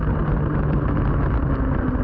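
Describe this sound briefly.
Racing kart's two-stroke engine heard from a camera on the kart, its pitch rising and falling with the throttle through the corners, under a heavy steady hiss of wind and water spray.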